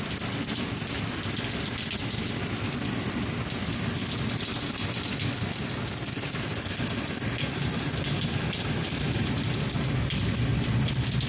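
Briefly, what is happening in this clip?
Light rain falling: soft, faint dripping and pattering of raindrops.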